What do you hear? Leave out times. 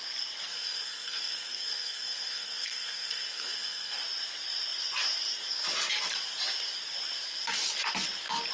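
Crisp crackling and crunching of puffed rice and fried fritters being chewed and mixed in a steel bowl, with short clicks and scrapes of a spoon and fingers against the metal, in irregular clusters. A steady high-pitched whine runs underneath.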